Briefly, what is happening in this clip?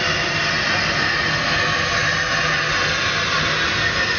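Peckett 0-4-0 tank steam locomotive drawing slowly closer, with a steady hiss of steam that grows louder as it nears.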